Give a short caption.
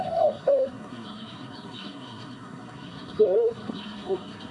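Raccoon dog calling.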